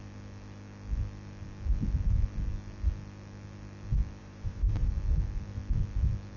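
Steady low electrical hum with irregular low thumps and rumbles in small clusters, a few of them every second or two.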